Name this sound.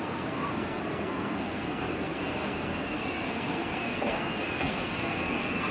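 electric train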